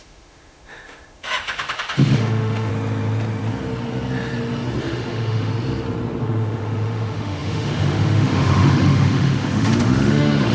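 A sport motorcycle's engine being started: about one and a half seconds in, a brief run of rapid clicks as the starter cranks, then the engine catches and runs at a steady idle. Near the end the revs rise as the bike pulls away.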